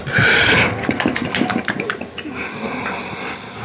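Raccoon eating a piece of food held in its paws: a short breathy hiss, then a run of small crunching clicks from chewing.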